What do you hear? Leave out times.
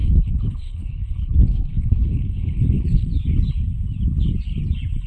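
Many birds chirping in quick, overlapping short calls over a heavy, uneven low rumble.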